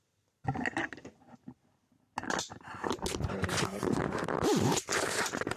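A short clatter about a second in, then from about two and a half seconds on, continuous scraping and crackling handling noise from the recording phone being picked up. Fingers and clothing rub right against its microphone.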